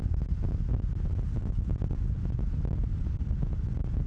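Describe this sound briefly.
A steady low rumble, with faint rustling and light ticks as paracord is pulled and threaded around a wooden drum frame.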